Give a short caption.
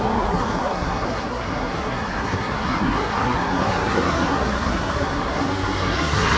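Road traffic going by close at hand: cars and heavier vehicles passing one after another.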